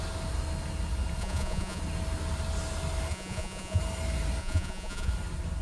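Engine of a shuttle van running with its hood open: a steady deep rumble and whir, with a thin steady whine that fades out about four and a half seconds in.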